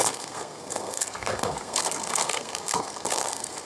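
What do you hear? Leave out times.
Hen's eggs being stepped on and crushed underfoot, their shells cracking.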